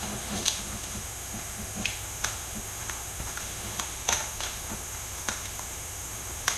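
Scattered light metallic clicks and taps as a stainless steel Kerdi-Line linear drain grate is handled and seated in its channel, about eight in all at uneven intervals, over a faint steady hum.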